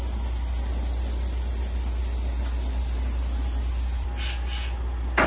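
Peterbilt 389 glider's diesel engine running with a steady low rumble, heard from inside the cab while the empty truck drives. Near the end there is a brief high hiss and a few short, sharper sounds.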